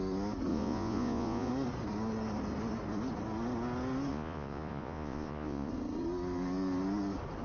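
Yamaha YZ125X 125 cc two-stroke dirt bike engine under hard riding, its pitch climbing and dropping again and again as the throttle is worked and gears change.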